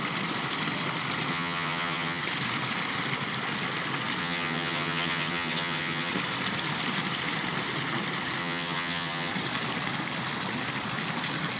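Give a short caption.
Fountain water pouring from its spouts and splashing steadily into the basin below, an even hiss that does not change.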